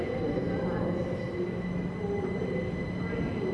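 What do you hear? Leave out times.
Heavy freight train rolling past, with a steady high-pitched squeal from its wheels over the rumble of the wagons.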